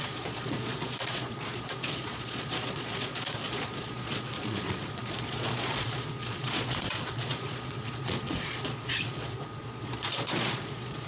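Clothes being handled and unfolded on a table: fabric rustling and flapping, with a few short sharp knocks or clicks and a steady faint hum behind.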